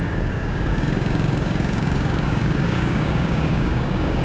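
Motor scooter riding in city traffic, picking up speed: a steady low rumble of engine, tyres and wind on the rider's camera microphone.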